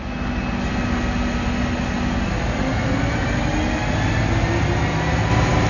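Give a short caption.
Diesel engine of a Liebherr LTM 1070-4.2 mobile crane running.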